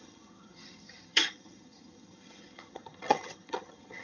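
Small orange-handled scissors snipping at the embroidered fabric beside the sewing machine foot: one sharp snip about one and a half seconds in, and another near the end with a few lighter clicks around it.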